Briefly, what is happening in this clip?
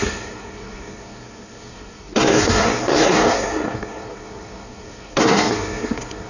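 Aerial firework shells bursting.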